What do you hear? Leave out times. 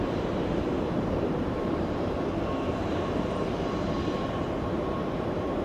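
Jet airliner engines running.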